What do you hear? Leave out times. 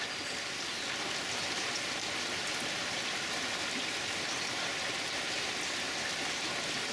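Steady rain falling on forest foliage, with individual drops ticking close by.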